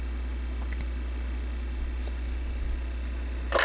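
Steady low electrical hum in the recording, with two faint clicks about one and two seconds in and a short burst of noise near the end.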